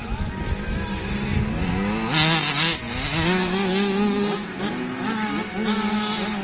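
Small motocross bike engine with a high buzz, revving up and dropping back several times as the rider accelerates and shifts on the dirt track.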